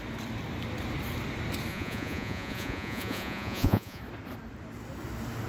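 Road traffic: a steady wash of car noise from a busy street. About three and a half seconds in there is a single sharp knock, the loudest thing here, after which the traffic noise is quieter.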